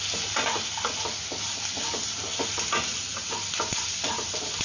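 Wooden spatula stirring and scraping chopped onion, garlic and seeds around a kadai in a series of irregular clicks and scrapes, over a steady sizzle of the oil frying them on a low flame.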